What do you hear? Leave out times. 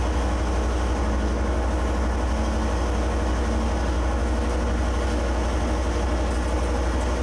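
Steady low rumble in the cab of a DL-class diesel-electric locomotive as a line of freight wagons goes by on the next track.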